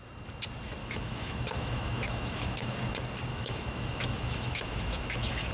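Sharp clicks about twice a second over a steady low rumble of outdoor microphone noise, fading in from silence at the start.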